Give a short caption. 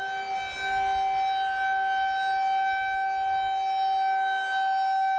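Federal Signal 2001-SRNB rotating electromechanical siren sounding a full alert: one steady tone held at constant pitch, swelling and fading as the horn turns.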